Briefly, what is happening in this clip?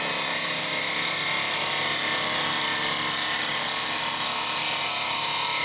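Spindle roughing gouge cutting a spinning wood blank on a lathe, rounding it: a loud, noisy rush of shavings in long passes with short breaks between them, over the steady hum of the running lathe.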